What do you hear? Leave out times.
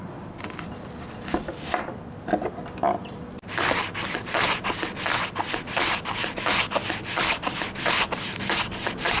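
Onion being sliced on a handheld mandoline slicer: a few scattered knocks.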